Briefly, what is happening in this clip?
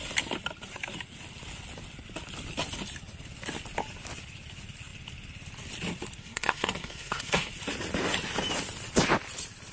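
A woven plastic sack rustling while empty plastic soft-drink bottles are pulled out of it and set down, giving irregular crinkles and light plastic knocks and clicks.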